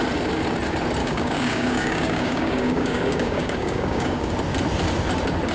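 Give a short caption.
Class 37 diesel-electric locomotive's English Electric V12 engine running steadily as the locomotive moves slowly past and draws away, with wheel and rail noise over it.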